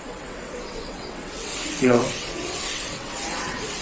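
A board duster wiping a chalkboard in quick back-and-forth strokes, about two a second, starting about one and a half seconds in.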